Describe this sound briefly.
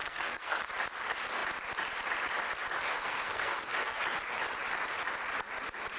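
Audience applauding.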